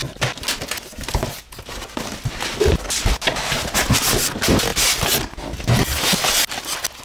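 Cardboard printer box being slit open with a utility knife and its flaps pulled open and handled: irregular scraping, rustling and knocking of cardboard.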